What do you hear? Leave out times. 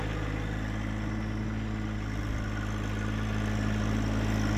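Tractor engine running steadily at idle, an even low hum.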